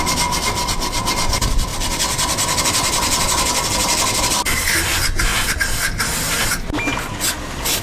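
Hand wire brush scrubbing rust off a truck's rear leaf spring and axle in fast back-and-forth strokes. The scrubbing stops about five seconds in, and a few separate scrapes and knocks follow.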